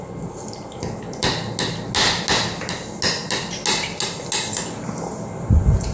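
Metal fork and spoon clinking and scraping against a ceramic plate while fish is cut up and picked at: about a dozen sharp clicks in quick, irregular succession, the loudest about two seconds in. Near the end a low, dull rumble.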